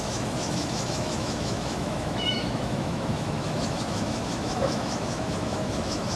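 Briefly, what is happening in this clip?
Outdoor ambience: a steady low hiss.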